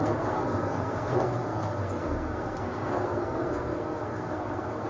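Elevator car running: a steady low rumble and hum from the moving car, a little stronger about a half to two and a half seconds in.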